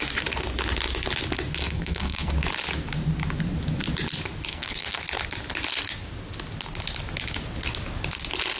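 Clear plastic packaging bag crinkling in irregular crackly bursts as the foam pizza-slice squishy inside it is squeezed and handled, with a quieter lull a little past the middle and again near the end.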